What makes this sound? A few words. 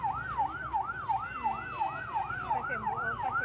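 ambulance siren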